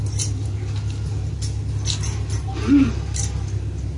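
Light scattered clicks and clinks as a hand rubs oil into a child's hair, bangles on the wrist knocking together, over a steady low hum. A short vocal sound comes about two and a half seconds in.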